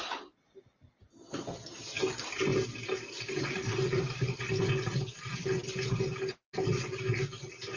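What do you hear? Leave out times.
A few knocks.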